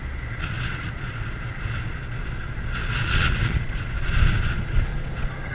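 Wind and road noise from a camera riding on a bicycle over a bumpy asphalt cycle path: a steady rumble and hiss with jolting rattles, louder around the middle.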